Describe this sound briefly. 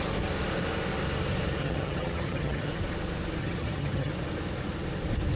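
A vehicle engine idling steadily, a low even rumble.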